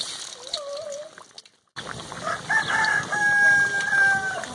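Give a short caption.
Potato pakoras sizzling and crackling as they fry in hot ghee in an iron karahi.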